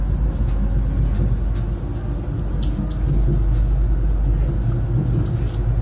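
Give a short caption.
Steady low rumble inside the passenger car of a Stadler ESh2 double-deck electric train running between stations, with a faint steady hum.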